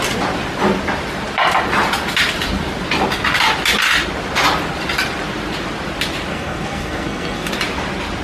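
Metal clinks and clatters of a stainless steel serving tray and a knife and fork as the tray is set down on a tiled floor and the cutlery is picked up from it. The sharpest clanks come about one and a half seconds in and again around four seconds in.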